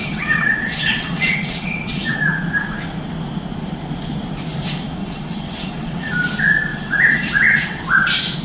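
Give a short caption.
Tropical forest birds chirping and calling, many short overlapping notes.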